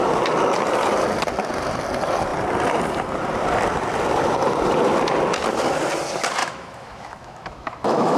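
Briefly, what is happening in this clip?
Skateboard wheels rolling over rough asphalt, a steady rumble with many small clicks.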